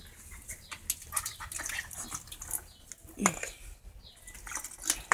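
Small dog lapping and splashing at water in a bowl: irregular wet clicks and splashes, with one brief falling tone about three and a half seconds in.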